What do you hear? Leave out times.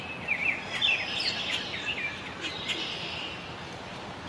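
Several songbirds chirping and trilling over a steady outdoor hiss.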